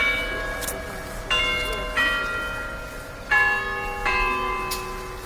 Town Hall. Umeå. Bells and Glashuset
12pm Town Hall bells followed by live event in the Glashuset situated in the main square.
Umeå, Sweden, 10 February 2011, 11:59